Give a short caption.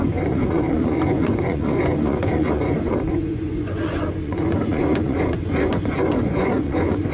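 A metal spoon stirring quickly in a small stainless-steel saucepan of thick food, scraping the bottom with frequent short clinks against the sides. A steady low hum runs underneath.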